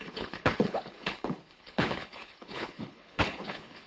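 Swords clashing in a staged fight: a rapid, irregular run of sharp strikes, more than a dozen in four seconds, some ringing briefly.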